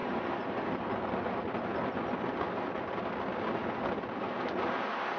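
Steady, loud rush of airflow over the microphone of a camera mounted on a hang glider in flight.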